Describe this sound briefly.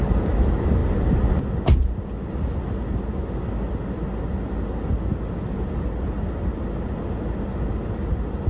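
Low, heavy rumble inside the cabin of a Toyota Hilux creeping through deep snow.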